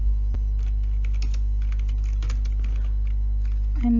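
Computer keyboard keys clicking as a command is typed, a quick run of keystrokes starting about a second in, over a steady low hum.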